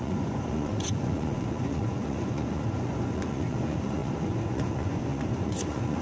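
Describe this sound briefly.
Boeing 737-800 jet engines and rushing air heard inside the cabin during the climb after takeoff: a steady, even roar with a faint steady hum, and a few light ticks.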